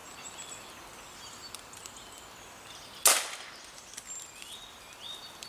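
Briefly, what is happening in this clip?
Small birds chirping and singing.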